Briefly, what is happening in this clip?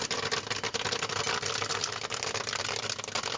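Popcorn popping in a popcorn machine's kettle: a dense, rapid crackle of pops.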